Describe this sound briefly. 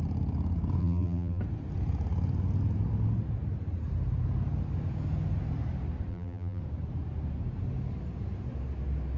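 City street ambience: steady road traffic with vehicles passing, a low rumble that swells and fades a few times, and indistinct voices of passersby.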